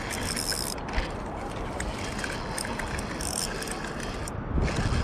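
A spinning reel being cranked to bring in a hooked shad, over a steady noisy rush, with two brief patches of higher hiss about half a second in and about three and a half seconds in.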